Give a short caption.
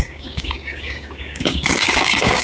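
Plastic bubble-wrap packaging crinkling and rustling as it is handled and pulled open, in two bouts.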